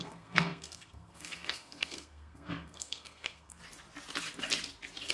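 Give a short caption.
Hands kneading, squeezing and folding a sticky, foamy glitter slime, making a continuous run of short, irregular squishes and pops.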